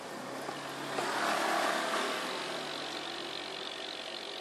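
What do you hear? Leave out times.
Air bubbling into water in a plastic tub from an aerator tube, over a steady hum.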